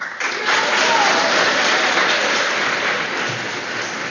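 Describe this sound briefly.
Audience applauding.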